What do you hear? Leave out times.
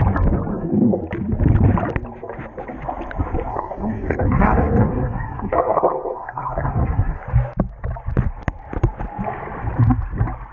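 Pool water heard underwater: muffled churning, bubbling and splashing from swimmers moving around, with a low rumble and scattered knocks.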